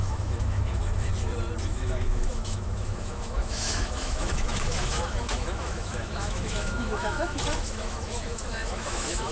Agn s at work Albert Michalon RadioFreeRobots
La Tronche, France